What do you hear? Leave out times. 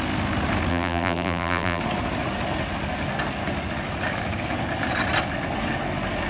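Kawasaki TH48 two-stroke engine of a walk-behind grass cutter and mulcher running steadily.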